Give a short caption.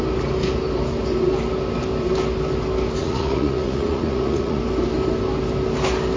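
A steady machine hum with a constant low drone, with scattered soft clicks and chewing noises from eating with metal chopsticks.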